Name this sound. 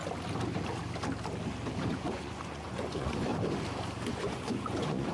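boat motor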